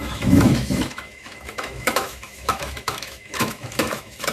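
Kitchenware clinking and knocking irregularly, a utensil working against a bowl as brownie batter is mixed by hand.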